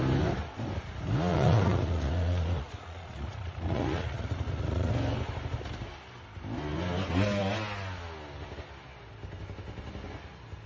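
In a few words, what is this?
dirt bike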